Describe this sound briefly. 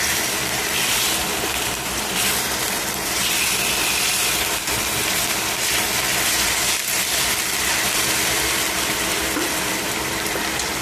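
Chicken wing pieces sizzling and crackling as they fry in a stainless steel pan, with the tongs that turn them tapping and scraping against the pan.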